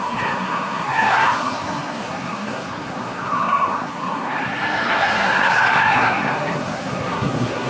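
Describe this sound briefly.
BMW 3-Series tyres squealing again and again as the cars are thrown hard through tight cone turns.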